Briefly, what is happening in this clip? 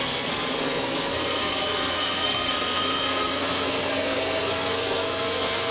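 Subaru Legacy Touring Wagon 2.0R's EJ20 flat-four boxer engine idling.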